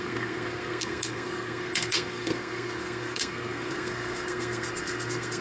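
Mostly quiet room with a faint steady hum, broken by a few light clicks and taps as pens and a marker are handled and set on the desk.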